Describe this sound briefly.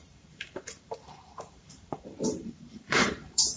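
Soft scrapes, clicks and light knocks of a steel mixing bowl and spatula as thick cake batter is scraped out and poured into a cake tin.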